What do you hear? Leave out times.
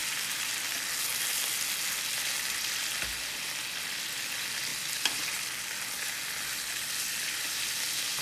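Sliced potatoes, onions and bell peppers sizzling in oil in a frying pan, with scattered sharp pops and crackles.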